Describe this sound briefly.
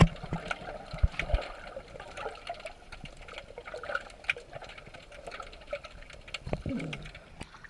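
Muffled underwater water noise heard through a submerged camera: gurgling and sloshing water, with scattered clicks and knocks throughout.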